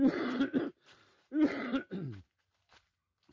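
Two loud, short vocal outbursts from a person close to the microphone, about a second apart, the second trailing off in a falling pitch.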